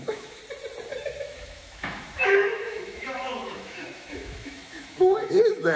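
A young man laughing in stifled, breathy bursts, three times: briefly near the start, again around the middle, and once more near the end.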